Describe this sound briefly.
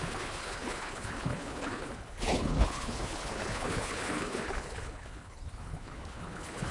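Ocean waves washing in.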